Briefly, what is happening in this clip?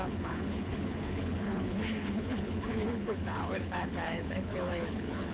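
Steady, loud hum of a jet airliner's cabin, with indistinct voices talking over it.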